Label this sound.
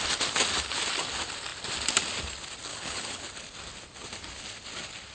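footsteps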